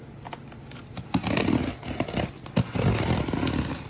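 Scissors blade drawn along packing tape to slit open a cardboard box: scraping and tearing with a few sharp clicks, starting about one and a half seconds in.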